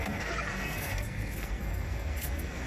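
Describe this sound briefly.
A door swinging shut.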